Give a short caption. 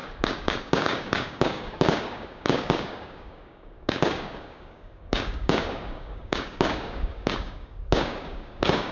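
Rubro Heavy Legend Color Rush fireworks cake, 120 shots from 18 mm tubes, firing in a steady string of launch thumps and aerial shell bursts, each with a short fading tail.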